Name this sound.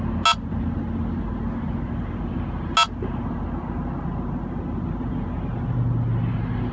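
radar detector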